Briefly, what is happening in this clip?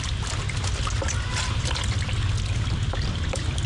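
Water trickling and splashing, with many irregular small ticks and splashes over a steady low rumble.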